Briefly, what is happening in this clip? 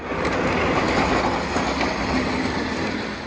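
Manual pallet jack loaded with an engine crate rolling over pavement: a dense, rattling rumble from its wheels.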